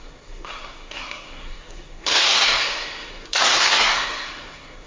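Two shots from .22 rimfire free pistols, about a second and a quarter apart, each a sharp crack that rings out in a long echo off the range hall. They are shots fired for the final shot of a 50 m pistol final.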